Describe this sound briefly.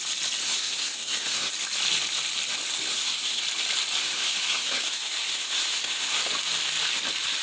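Chicken pieces, simmered in spices beforehand, frying in hot oil in a pan: a steady sizzle.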